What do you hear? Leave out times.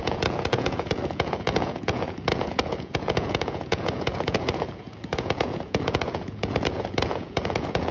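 Aerial fireworks display.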